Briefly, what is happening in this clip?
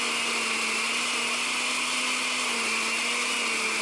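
Countertop blender running on high, blending basil pesto while olive oil is poured in.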